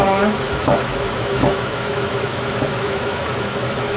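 Pork in shrimp paste frying in a frying pan, with a steady sizzle. Two sharp clicks come about one and one and a half seconds in.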